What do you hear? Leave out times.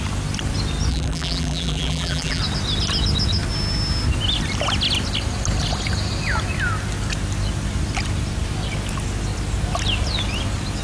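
Wetland ambience: scattered high bird chirps and short trills over a low steady hum, with a few sharp clicks.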